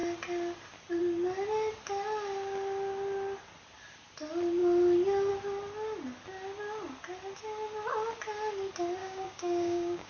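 A woman humming a tune in long held notes, with a short pause near the middle and two quick downward slides in pitch soon after.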